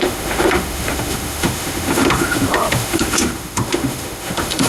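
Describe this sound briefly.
Scattered metal clinks and knocks as the jaws of a four-jaw independent lathe chuck are handled.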